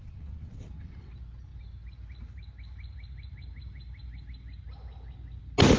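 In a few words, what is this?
rifle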